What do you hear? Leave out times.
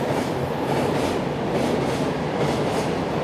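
Long freight train running past at speed: a steady rumble of steel wheels with a clickety-clack of the wagons' wheels crossing rail joints.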